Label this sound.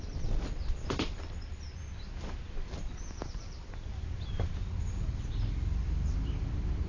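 chainsaw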